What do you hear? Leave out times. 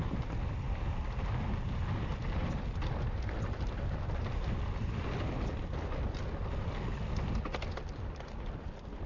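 Wind rumbling over an onboard action camera's microphone as a mountain bike rides a cross-country course, with scattered clicks and rattles from the bike.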